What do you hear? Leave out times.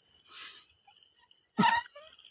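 Night chorus of crickets and other insects: several steady, high-pitched trills layered together.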